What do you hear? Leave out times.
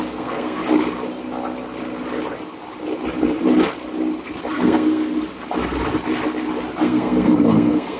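Mini chaff cutter running with a steady hum while its blades chop green fodder stalks fed in by hand, giving repeated rushes of chopping noise.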